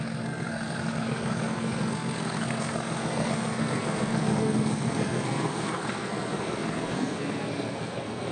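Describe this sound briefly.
A diesel locomotive working under power as it approaches, with a steady loud drone.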